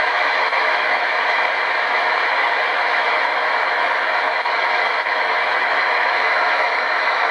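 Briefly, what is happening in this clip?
Portable radio used as a spirit box, giving a steady, loud hiss of static while its dial is being tuned.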